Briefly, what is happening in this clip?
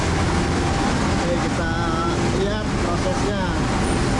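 Automatic car wash running: a loud, steady rush of water spray and machinery, with faint voices in the background.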